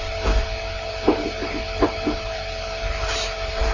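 Steady low electrical hum with two faint steady tones above it, and a few faint soft ticks scattered through it.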